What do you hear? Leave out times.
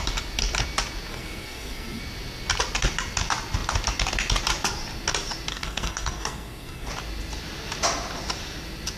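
Computer keyboard typing: two runs of rapid keystrokes.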